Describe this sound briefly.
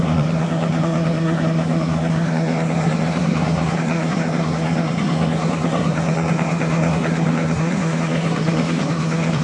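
Homemade sawmill running steadily: a constant machine hum over a fast, even low throb.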